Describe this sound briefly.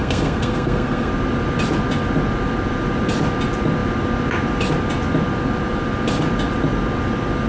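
Maquet CardioSave Hybrid intra-aortic balloon pump cycling.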